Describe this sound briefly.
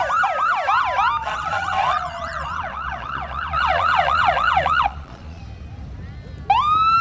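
Sirens of a column of police motorcycles sounding together: wails that rise and break off again and again.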